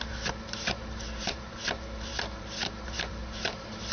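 A deck of tarot cards being shuffled by hand: a string of faint, sharp card snaps at irregular spacing, about two a second.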